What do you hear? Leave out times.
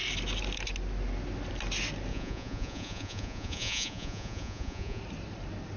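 Antique elevator's wrought-iron folding gate being worked by hand.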